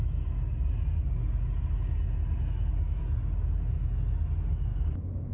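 Motorhome engine running with a steady low rumble, heard from inside the cab. About four and a half seconds in it cuts abruptly to a quieter low hum.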